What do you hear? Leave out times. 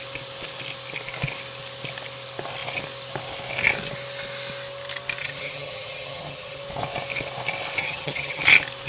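Bissell AeroSwift vacuum cleaner running with a steady motor whine.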